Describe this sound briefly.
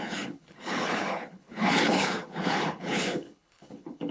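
Wooden drawer being slid in and out of its opening in a wooden toolbox case.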